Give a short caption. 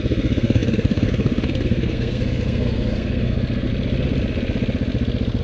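Dirt bike engines running.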